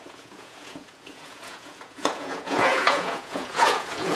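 Zipper being pulled open along the side of a soft-sided Ibiyaya 4-in-1 pet carrier, with the carrier's fabric rustling as it is handled. It is faint at first, and the rasping zipping starts about two seconds in.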